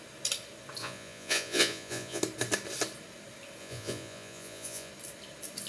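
Metal spoon clicking against a glass bowl while beating raw eggs, a quick run of clicks in the first three seconds, one more around four seconds and a few faint ones near the end.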